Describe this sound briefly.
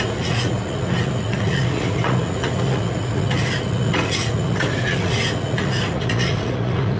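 Metal spatulas and tongs scraping and clicking against a steel rolled-ice-cream freezing plate as ice cream rolls are lifted into a paper cup.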